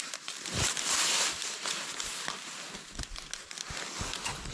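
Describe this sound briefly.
Wood fire burning in upright split-log blocks, crackling with irregular sharp snaps and pops.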